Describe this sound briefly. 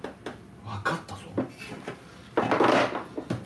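Hands handling and fitting welder parts: a run of small clicks and knocks.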